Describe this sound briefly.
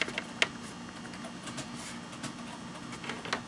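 Scattered light clicks and taps from a pair of Persol PO 3019S sunglasses being turned in the fingers, the frame and its metal hinges knocking softly.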